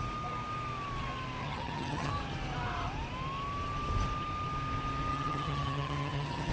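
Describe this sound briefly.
Emergency-vehicle siren wailing. Each cycle rises quickly to a held high note.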